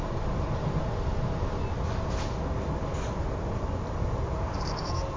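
Electric suburban passenger train running at speed, heard from inside the carriage: a steady low rumble of wheels and running gear, with a few faint clicks.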